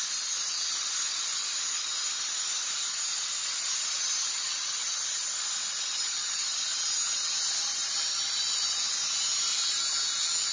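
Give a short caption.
Electric sawing machine running steadily as it saws through timber: a constant high hiss that never breaks.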